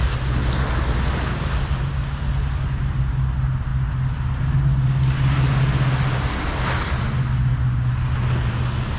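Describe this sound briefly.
Ocean surf washing onto a beach in repeated swells, with a low wind rumble on the microphone.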